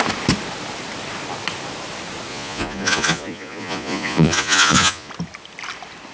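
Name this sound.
fish splashing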